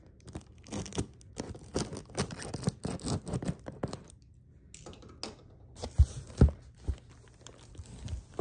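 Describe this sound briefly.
Parcel packaging being torn open and crinkled by hand: irregular rustling, tearing and clicking in uneven bursts.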